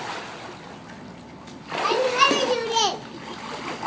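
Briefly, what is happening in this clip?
Young children calling out and squealing in high voices while splashing in pool water, with bursts of splashing between the calls.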